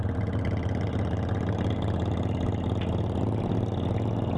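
V-twin cruiser motorcycle engine running steadily at road speed, heard from the rider's seat with wind noise over it.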